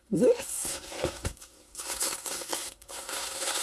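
Paper packaging rustling and crinkling as an item is unwrapped and lifted out of a box, with a few light clicks of handling.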